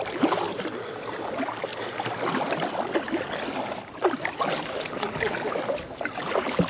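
Water splashing and gurgling around a kayak under way: the paddle blades dipping and water lapping against the hull in an irregular run of small splashes.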